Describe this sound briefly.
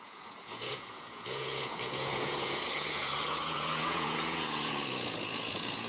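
Old Land Rover Series four-wheel drive's engine pulling and revving as it drives over a rough grass track, its pitch climbing and dropping as it accelerates and changes gear.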